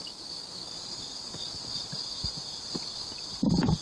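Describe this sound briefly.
Canoe paddles dipping and splashing in calm water.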